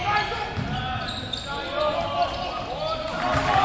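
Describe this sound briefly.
Live basketball game in a gym: a basketball bouncing on the hardwood court, with sneakers squeaking in short chirps and voices echoing around the hall.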